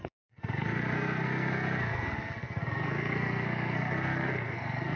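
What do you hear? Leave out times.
Motor scooter engine running under load through mud, its pitch rising and falling as the throttle is worked.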